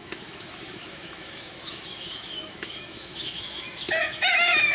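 A rooster crowing near the end: one loud, drawn-out call of about a second and a half, after faint, high bird chirps.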